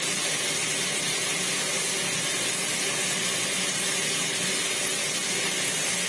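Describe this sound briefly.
Top-loading washing machine filling.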